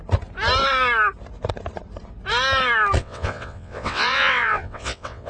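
An abandoned kitten meowing loudly and repeatedly, about one meow every second and a half. Each meow rises and then falls in pitch.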